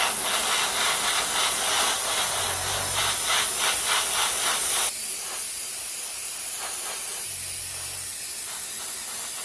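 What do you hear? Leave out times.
Airbrush spraying paint.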